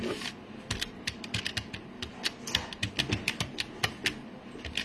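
Typing on a keyboard: quick, irregular key clicks, several a second.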